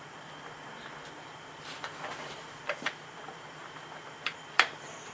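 A few light metallic clicks as a splined differential side gear is slid onto and handled against the 19-spline ends of steel axle shafts, test-fitting the newly milled splines. The clicks come in pairs, about two and a half seconds in and again near the end, over a faint steady hum.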